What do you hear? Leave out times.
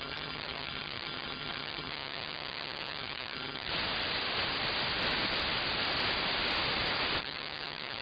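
Loud, steady static hiss that covers everything else, with no change in level.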